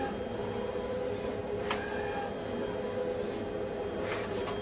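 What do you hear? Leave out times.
HP large-format plotter printing on roll paper.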